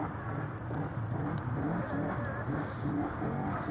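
Can-Am ATV engines revving unevenly as the quads churn through deep pond water, the pitch rising and falling with the throttle.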